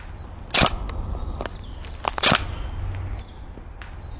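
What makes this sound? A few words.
airsoft gun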